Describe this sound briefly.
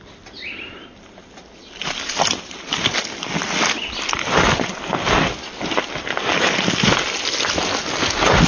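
Footsteps crunching on loose rocks, gravel and dry leaves, with brush rustling, as someone walks over rough ground.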